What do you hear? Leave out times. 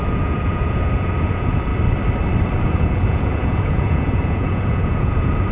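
A vehicle running steadily along a road: heavy wind rumble on the camera's microphone, over a steady whine that slowly rises in pitch.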